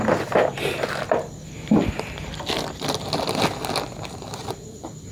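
A thin plastic bag crinkling as hands handle and open it, in irregular bursts of rustling.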